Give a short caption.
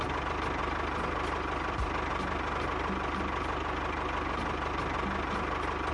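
A tractor engine running steadily with a knocking chug.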